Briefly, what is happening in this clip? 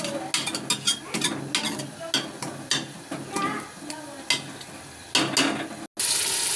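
A spoon stirring and scraping food frying in an aluminium pressure-cooker pot: many quick knocks and scrapes against the pot over a steady sizzle.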